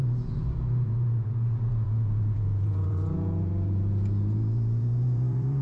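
Honda Civic Type R's turbocharged 2.0-litre four-cylinder heard from inside the cabin under steady light throttle. It makes a constant drone and eases off briefly about half a second in and again near the end.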